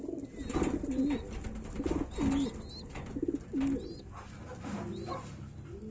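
Domestic pigeons cooing again and again, with faint high chirps and a few brief rustles and taps from a squab being handled while a leg band is fitted.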